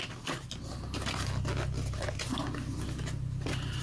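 Cardboard retail box being pulled open by hand: a sharp tearing snap at the start and another about half a second in, then the crinkle and scrape of paperboard flaps, with one more sharp click near the end.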